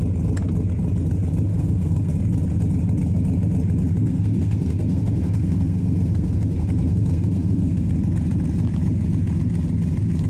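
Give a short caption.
1980 Corvette's 350 cubic-inch V8, fitted with a Lunati Voodoo cam, Vortec heads and stainless Doug's headers and side pipes, idling steadily through the side exhausts.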